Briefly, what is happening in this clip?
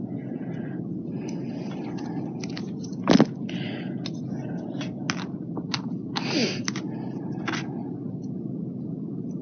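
Scattered small clicks and light scrapes of beads and thin wire being handled as beads are threaded onto the wire.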